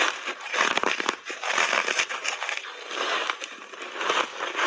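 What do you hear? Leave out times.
Close-miked biting and chewing of crunchy foam ice thickly coated in matcha powder: a dense run of crisp crunches with brief pauses between chews.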